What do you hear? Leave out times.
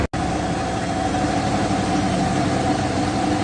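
Siemens WM14Q363NL front-loading washing machine spinning its drum at speed, a steady mechanical hum.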